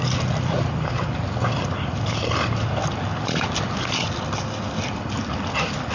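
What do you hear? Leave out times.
Two dogs play-fighting.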